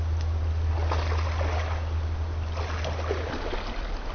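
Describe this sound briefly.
A moose wading through shallow water.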